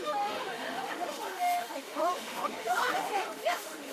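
Several people talking over one another at once: busy, overlapping chatter with no clear words.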